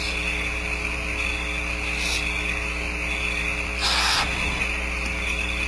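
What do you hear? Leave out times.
Barn owls in the nest hissing: a few short raspy hisses.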